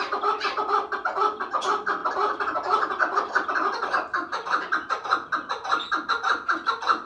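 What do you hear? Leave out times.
Chukar partridge calling.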